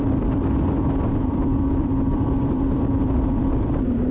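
Bass boat's outboard motor running at speed, a steady drone over a low rumble of wind and water, its pitch dipping slightly near the end.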